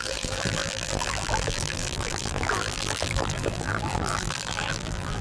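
Seawater sloshing and trickling among shoreline rocks, with many scattered sharp clicks and a louder splash-like burst right at the start.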